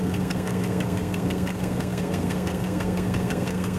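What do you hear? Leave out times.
Running noise inside the cab of an FS E.636 electric locomotive on the move: a steady hum over an even rumble of machinery and wheels on rail, unchanged throughout.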